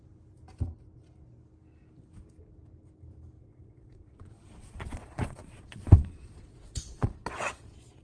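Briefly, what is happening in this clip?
Handling of cardboard trading-card boxes by gloved hands.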